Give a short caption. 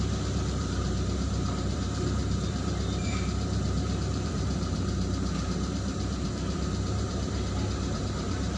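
Truck engine idling steadily, heard from inside the cab.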